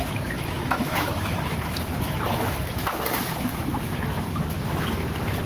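A hooked freshwater pomfret (bawal, a pacu) thrashing and splashing at the pond surface while it is played and lifted out on the line, with scattered sharp splashes over a steady low rumble of wind on the microphone.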